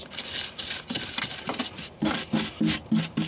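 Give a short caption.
Wire brush scrubbing rust and caked dirt off the bare steel door sill of a Mercedes Sprinter van, in quick back-and-forth strokes.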